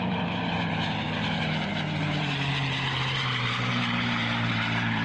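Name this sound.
propeller airplane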